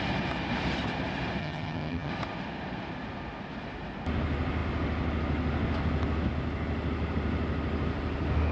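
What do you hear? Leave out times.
Freight train of hopper wagons rumbling past on the track.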